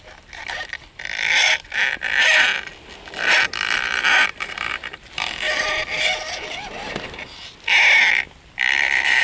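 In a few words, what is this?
fishing rod handling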